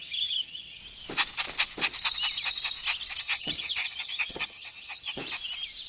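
Outdoor birdsong ambience: many small birds chirping and trilling at once, with short sharp notes scattered through it.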